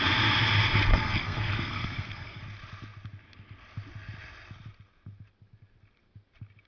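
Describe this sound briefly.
Wind rushing over a GoPro HERO2 carried at downhill racing speed, together with skis running on hard snow.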